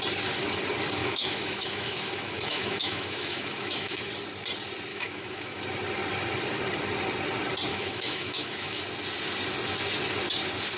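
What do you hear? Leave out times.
Garlic frying in oil in a steel wok, sizzling steadily.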